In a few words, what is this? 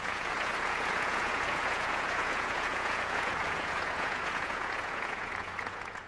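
audience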